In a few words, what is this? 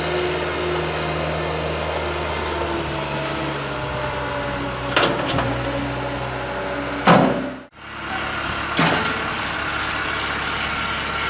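skid steer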